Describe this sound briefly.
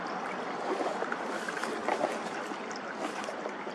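Steady rush of running creek water.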